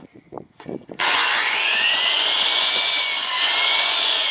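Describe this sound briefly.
Electric compound miter saw cutting a wooden board: a few light knocks as the board is set in place.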